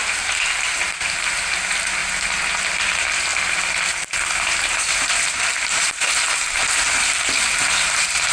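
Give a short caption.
Chopped onions and garlic-coriander paste sizzling in hot oil in a steel kadhai, stirred with a perforated steel spatula that scrapes and clicks against the pan now and then.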